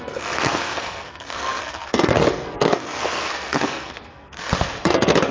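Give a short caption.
Aerial fireworks display: shells bursting overhead in quick succession with sharp bangs and crackling.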